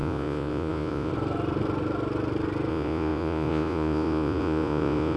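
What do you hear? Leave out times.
Motorcycle engine running steadily while riding through town streets, heard from the bike itself.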